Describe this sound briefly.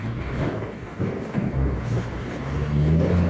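A 4x4 SUV's engine pulling under load as it drives through a river ford.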